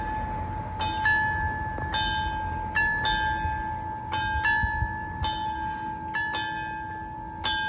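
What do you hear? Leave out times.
Railway level-crossing warning bell ringing.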